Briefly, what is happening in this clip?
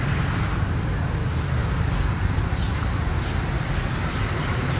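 Street traffic ambience: a steady wash of motorbike and car noise from the road alongside.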